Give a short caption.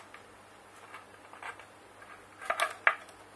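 Irregular sharp clicks and short rattling clatters of hard plastic and metal parts being handled inside a rice grinder's motor housing. The damaged 6 MFD motor capacitor and its wire connectors are being pulled out.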